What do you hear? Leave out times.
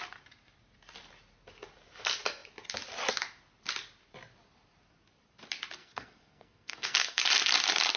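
Blind-bag packaging being crinkled and handled while it is opened, in dense bursts of crackling broken by a few short pauses.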